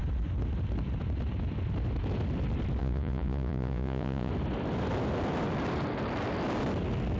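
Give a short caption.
Wind buffeting the microphone of a moving car, over road and tyre noise.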